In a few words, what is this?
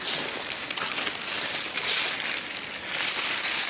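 footsteps in mud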